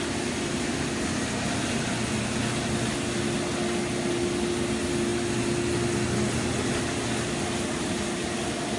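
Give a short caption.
Rotary carpet-cleaning extraction machine running on carpet: a steady motor hum with a held tone over a rushing suction noise.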